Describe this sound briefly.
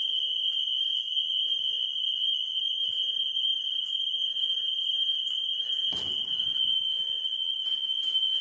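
Building fire alarm sounding one continuous, unbroken high-pitched tone.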